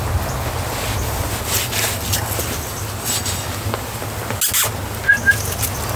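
Two sharp knocks of a meat cleaver chopping lamb on a wooden cutting board about four and a half seconds in, followed by two lighter taps, over a faint low background.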